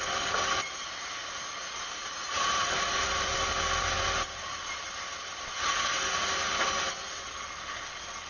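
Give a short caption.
Bandsaw running and cutting rubberwood in repeated passes.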